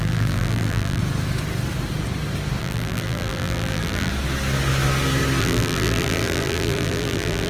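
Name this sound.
vehicle engine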